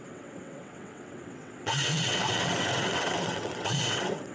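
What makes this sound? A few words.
sewing machine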